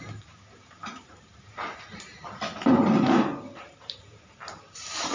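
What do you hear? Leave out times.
Metal ladle scraping and clinking against an iron kadhai as ground spices are stirred in hot oil.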